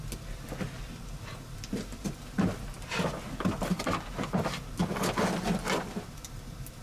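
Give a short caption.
Wooden pole door being handled and fitted into a stone wall.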